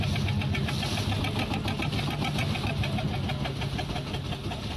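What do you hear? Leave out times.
A small fishing boat's engine running with a fast, even beat.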